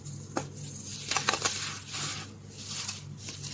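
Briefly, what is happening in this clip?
Hands pressing and raking through loose baking soda powder, giving soft crunchy hisses with many small sharp crackles.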